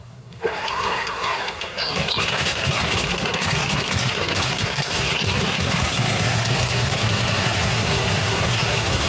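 Cessna 195's Jacobs seven-cylinder radial engine being started on its first start after 26 years in storage: it cranks over from about half a second in, catches about two seconds in, and then runs steadily with rapid, sharp firing pulses.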